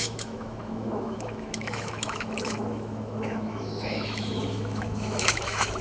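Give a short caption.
Water splashing as a hooked common carp is played at the surface and drawn into a landing net.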